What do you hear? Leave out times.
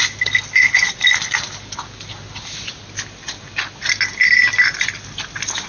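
Dogo Argentino dogs, a mother and her puppies, at rough play: high-pitched whining in runs of quick squeaky pulses, mixed with scuffling and small clicks from paws and mouths on the asphalt.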